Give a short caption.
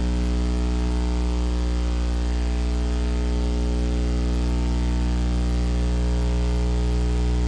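Steady electrical mains hum with a buzz of many overtones, over a constant hiss, from the recording and sound system, unchanging throughout.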